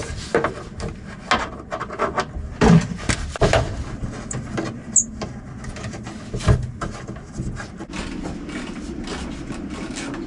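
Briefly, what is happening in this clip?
Hand screwdriver backing screws out of a wooden sliding-door track in a cabinet: irregular small clicks, scrapes and knocks on wood.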